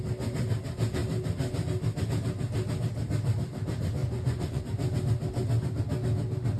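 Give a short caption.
Narrow-gauge steam train running, heard from an open carriage window: a steady rumble of the carriage on the track with a constant hum.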